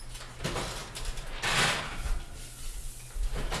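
Oven door being opened and handled, with a clattering scrape as a bamboo pizza peel slides a pizza in the oven.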